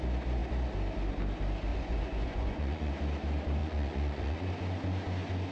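Victorian Railways T-class diesel-electric locomotive T386 running through a rail tunnel, heard from its roof: a loud, steady low throb pulsing about four times a second over the rumble of the train.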